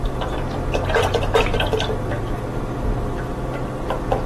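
Cooking oil poured in a thin stream from a plastic jug into a saucepan already holding oil: a soft liquid trickle with a cluster of small drip-like plops and ticks about a second in, and a few more near the end.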